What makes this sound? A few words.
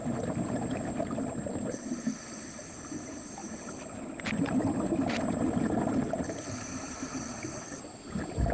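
scuba regulator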